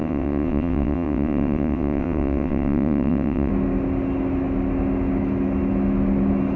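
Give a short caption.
Steady hum of a container ship's machinery: several constant low tones over a rushing noise.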